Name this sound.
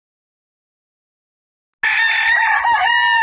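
rooster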